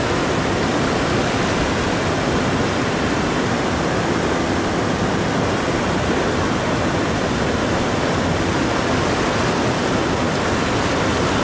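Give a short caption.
Fast-flowing river rushing over rapids: a steady, even rush of water that holds unchanged.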